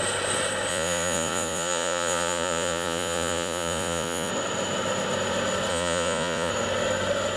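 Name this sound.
tractor engine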